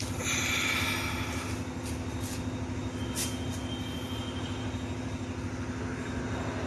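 A steady low mechanical hum holding one constant tone, with a few faint clicks.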